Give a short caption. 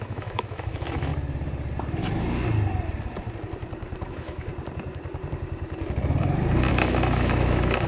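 Motorcycle engines running, growing louder several times as the engine note rises and falls.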